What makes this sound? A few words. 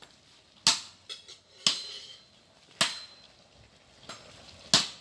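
knocking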